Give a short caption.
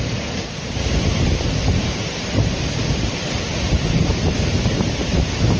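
Waterfall running in heavy flow.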